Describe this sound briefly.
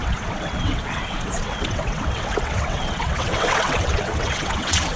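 Shallow rocky creek running steadily.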